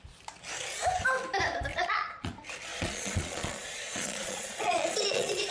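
People laughing, building up louder near the end, with a few short, sharp knocks and clicks in the middle.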